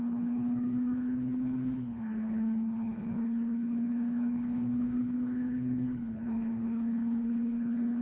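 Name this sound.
car engine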